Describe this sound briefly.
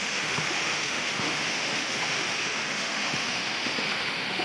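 Waterfall.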